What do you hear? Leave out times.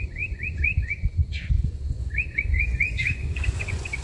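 A songbird singing.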